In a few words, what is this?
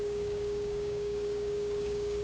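tone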